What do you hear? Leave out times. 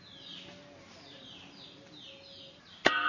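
Butcher's blade chopping a hanging goat carcass.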